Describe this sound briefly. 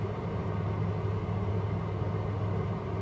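Steady low hum of a kitchen fan running, unchanging throughout, with no distinct knocks or scrapes from the pan.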